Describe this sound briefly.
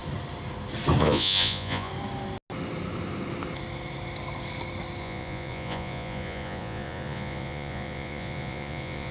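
Solaris Urbino 18 III articulated bus heard from inside the cabin.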